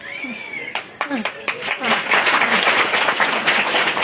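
Several people clapping by hand: separate claps about a second in that build into dense, loud clapping from about two seconds on, with voices underneath. A brief high rising-and-falling call comes near the start.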